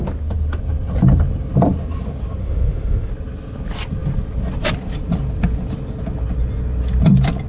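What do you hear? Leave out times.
Scattered light clicks and knocks of small plastic and metal lamp parts and screws being handled during a bulb replacement, over a steady low hum.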